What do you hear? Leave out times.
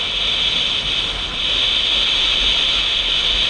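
Motorcycle riding heard from an onboard camera.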